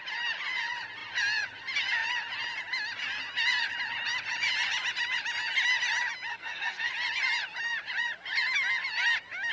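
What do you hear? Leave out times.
A large flock of laughing gulls calling close up: many birds at once, dense overlapping calls with no break.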